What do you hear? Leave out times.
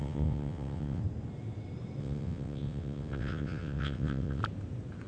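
Loud, steady thunder-and-rain rumble.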